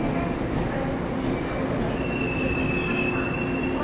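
A four-car EMU500 electric multiple unit rolling slowly into the platform, its running noise steady, with thin high-pitched squeals from its steel wheels that come in and fade over the rumble as it slows.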